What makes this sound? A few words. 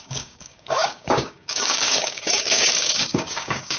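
plastic bag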